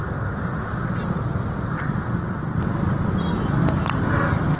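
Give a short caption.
Busy city road traffic running steadily, with vehicle horns honking.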